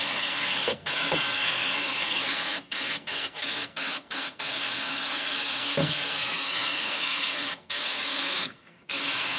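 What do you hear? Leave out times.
Aerosol brake parts cleaner spraying into an open differential housing in long hissing bursts, flushing out old gear-oil residue.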